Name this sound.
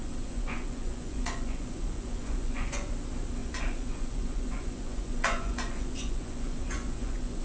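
clicks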